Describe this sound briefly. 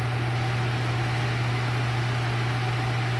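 A steady low hum over a constant hiss, with no change or separate events.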